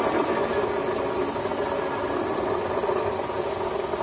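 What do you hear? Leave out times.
Insect chorus.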